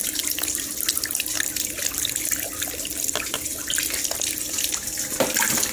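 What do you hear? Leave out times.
Water running steadily from a clear tube into a funnel and out of hoses, splashing and dripping, with scattered sharper splashes over a steady low hum.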